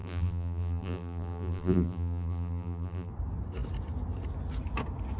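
Gloved hands wiping the new rear brake caliper and brake pipe with a cloth rag: scattered rustles, scrapes and light clicks, with a louder knock about one and a half seconds in and a brief metallic clink near the end.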